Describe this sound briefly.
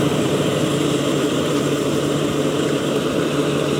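Crawler rice combine harvester running steadily while it cuts rice: a constant engine drone with the whir of its machinery.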